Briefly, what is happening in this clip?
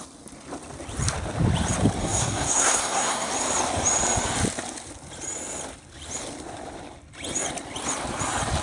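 Traxxas Slash 4x4 RC truck driving and sliding on loose dirt: its motor and tyres scrabbling in the dirt come and go in three louder passes, with short high-pitched tones repeating at one pitch over them.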